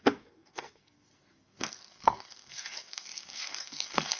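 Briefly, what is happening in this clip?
Butter sizzling and crackling in a hot frying pan.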